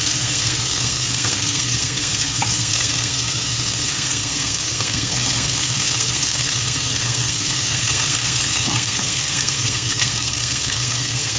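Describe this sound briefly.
Slices of pork belly (samgyeopsal) sizzling in oil in a frying pan.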